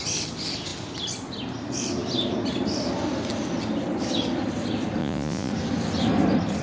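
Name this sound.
puppy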